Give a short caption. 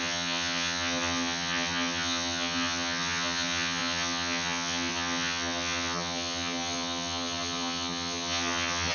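Water running from a bathtub tap, a steady rush.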